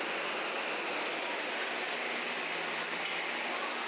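Steady rushing noise of factory machinery, with a faint low hum underneath and a small click about three seconds in.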